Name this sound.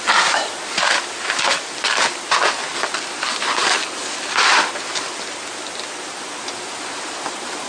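footsteps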